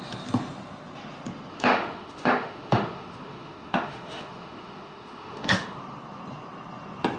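Kitchen knife chopping shallots on a wooden cutting board: about eight sharp chops at an uneven pace, the loudest about one and a half seconds in.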